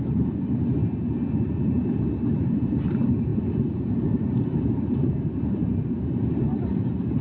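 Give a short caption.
Steady cabin noise of a jet airliner in flight: the low, even rumble and rush of engines and airflow, unchanging throughout.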